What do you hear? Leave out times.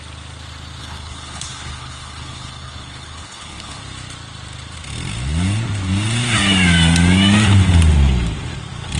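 Volkswagen Golf Mk2's engine idling low and steady while the car rolls backwards down a steep dirt bank.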